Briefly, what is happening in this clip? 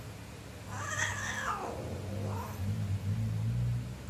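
Persian cats mating.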